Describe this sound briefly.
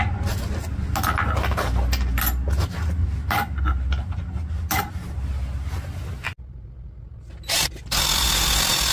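Cordless drill spinning a wire wheel brush against a cast copper ingot clamped in a bench vise, scouring off the casting scale in several runs with short stops between them. Before it, scattered light clicks and knocks over a low hum.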